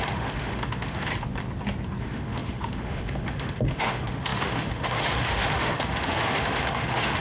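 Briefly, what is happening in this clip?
Clear plastic bag rustling and crinkling as it is handled, with a couple of light knocks.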